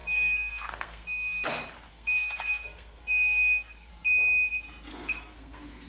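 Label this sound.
heat press buzzer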